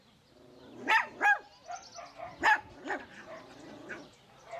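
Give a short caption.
A dog barking: about six short barks at uneven spacing, with quieter sounds between them.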